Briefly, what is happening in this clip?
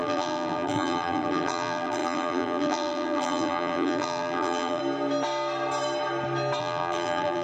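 Church tower bells ringing a festive peal (campane a festa): a quick, unbroken run of strikes, loud, with the tones of the bells ringing on over one another.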